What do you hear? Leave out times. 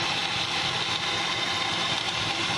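Bosch countertop blender running at high speed, puréeing vegetables and water into a smooth liquid.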